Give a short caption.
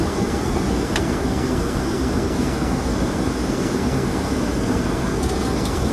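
Steady low mechanical rumble and hum, like ventilation or engine noise.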